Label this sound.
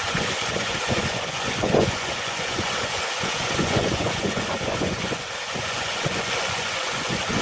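waterfall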